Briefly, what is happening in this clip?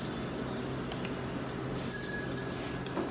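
Steady hum and background din of a small eatery.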